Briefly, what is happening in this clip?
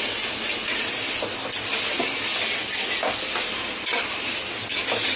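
Chicken pieces in masala sizzling in a stainless steel pot while a metal spatula stirs them.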